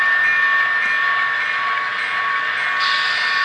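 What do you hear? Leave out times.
Sound-equipped HO-scale model diesel locomotives running slowly through small onboard speakers, with the decoder's locomotive bell ringing in a steady repeated ding through most of it.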